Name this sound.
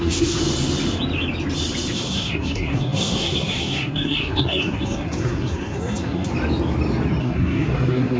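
bulbul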